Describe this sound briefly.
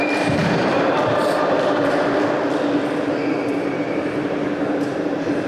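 Ambience of a large indoor hall: indistinct voices over a steady low hum, with a few scattered knocks.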